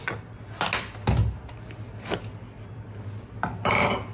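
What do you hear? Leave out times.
Electric food chopper pulsed in short runs to grind large red chillies coarsely.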